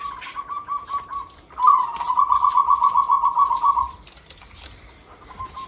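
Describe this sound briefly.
Caged zebra doves cooing in rapid runs of staccato notes.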